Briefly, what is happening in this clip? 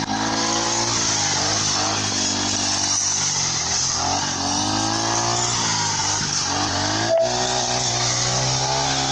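Petrol brush cutter engine running hard while cutting standing wheat, its pitch swelling and falling over and over as the throttle and load change.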